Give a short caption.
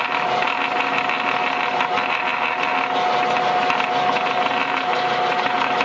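Hanomag Kommissbrot gearbox, open to view, turning over on a test run after repair: its gears mesh with one steady whine over a constant rattle.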